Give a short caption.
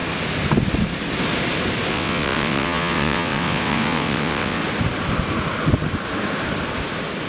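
Strong storm wind rushing through tall trees, with gusts buffeting the microphone in low thumps.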